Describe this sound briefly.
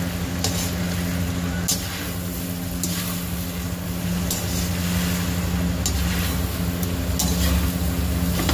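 Noodles being stir-fried in a wok: a utensil scrapes and clicks against the pan at irregular moments over a light sizzle, with a steady low hum underneath.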